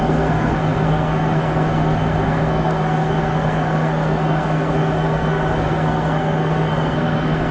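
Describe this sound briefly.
IGT AVP slot machine running while it reboots: a steady low electrical hum and fan whir with a faint high whine over an even hiss, unchanging throughout.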